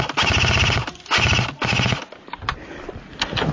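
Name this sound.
airsoft gun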